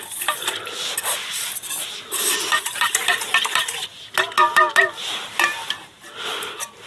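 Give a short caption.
Dish brush scrubbing inside a metal camping pot in rinse water, with quick scraping strokes and light clinks of metal.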